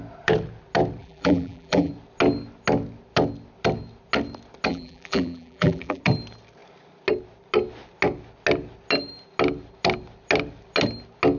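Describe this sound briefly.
Axe chopping into a log by hand, hewing a notch for a cogged log-house corner joint.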